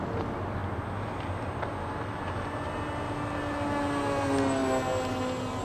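Electric motor and propeller of a radio-controlled Arcus M sailplane model flying past: a steady whine that swells about four seconds in and drops in pitch as the model passes.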